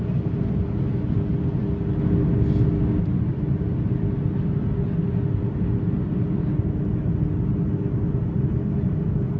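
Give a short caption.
Airliner cabin noise in flight: a steady, even roar of the engines and airflow, with a constant low hum.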